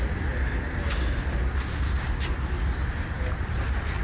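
Low, steady rumble of a loaded shopping cart rolling over parking-lot asphalt, mixed with wind buffeting the microphone, with a few faint clicks.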